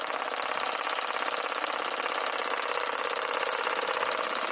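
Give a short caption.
Old Italian Z-motor compressed-air model engine running steadily, spinning a 7-inch pusher propeller at low, powered-glide power as the regulated air pressure tapers off.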